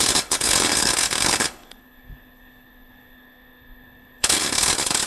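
Wire-feed welder laying two short welds, each a loud crackling sizzle of about one and a half seconds: one right at the start and another beginning about four seconds in.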